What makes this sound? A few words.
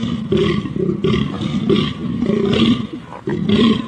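goose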